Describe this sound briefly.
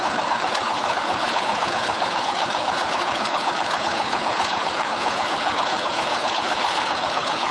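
Concrete mixer running with its drum turning: a steady mechanical noise with a fast, even pulsing.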